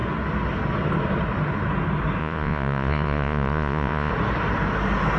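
Steady city traffic noise: a broad rumble and hiss of road vehicles that grows slightly louder near the end.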